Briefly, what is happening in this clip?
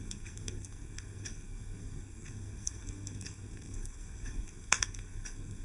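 Light, scattered clicks and taps from budgies in their wire cage.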